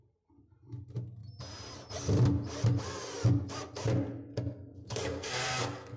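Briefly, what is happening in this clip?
Cordless drill driver driving a screw into a kitchen cabinet's side panel to fix a basket slide channel. It runs in two goes.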